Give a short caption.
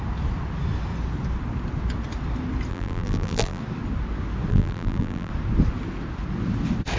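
Light metallic clicks and clinks as the small metal parts of a Pathfinder camp stove, its burner and stand, are handled and set in place, over a steady low rumble.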